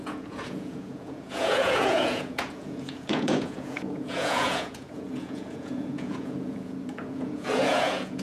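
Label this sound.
rotary cutter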